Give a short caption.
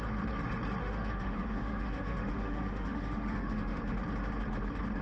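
Engine of an open 500 class winged micro sprint car, heard from on board while racing on dirt. It runs loud and nearly steady at high revs.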